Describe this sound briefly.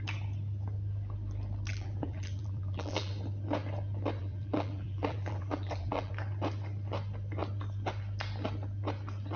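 Close-up chewing and biting sounds of a person eating spicy chicken curry and rice by hand, a dense run of rapid wet mouth clicks.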